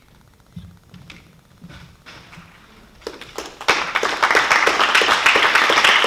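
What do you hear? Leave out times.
Audience applauding.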